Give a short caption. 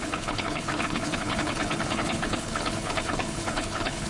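Tape-printing teleprinter running as a message is typed: a steady motor hum under a fast, even chatter of small mechanical clicks as the characters print onto paper tape.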